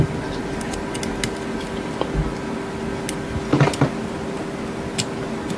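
Sparse small metallic clicks of a dimple pick and tension tool working the pins inside a Mul-T-Lock C-13 pin-in-pin padlock, with a soft knock just after the start and a quick double click about four seconds in the loudest. A faint steady hum sits underneath.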